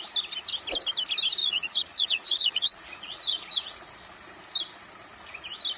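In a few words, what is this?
white-eye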